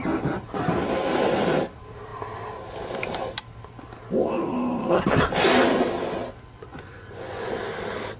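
Black cat hissing, several separate hisses of about a second each.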